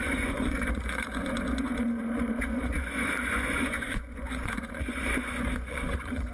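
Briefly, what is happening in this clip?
Steady rumble and wind buffeting from a Giant Trance full-suspension mountain bike rolling over pavement, heard from low on the frame. Scattered knocks and clicks come through, most of them past the two-thirds mark.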